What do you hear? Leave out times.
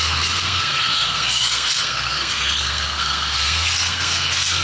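Birds chirping and calling over a steady low rumble that slowly grows louder, as the miniature tramway train approaches along the track.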